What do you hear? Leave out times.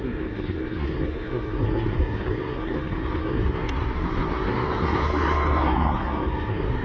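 Inokim Quick electric scooter riding on a paved path: a steady low rumble of the tyres on the pavement and wind on the handlebar-mounted action camera, with a steady hum throughout and a few sharp rattles from bumps.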